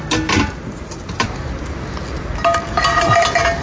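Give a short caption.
Metal clatter as a kettle grill's lid is lifted.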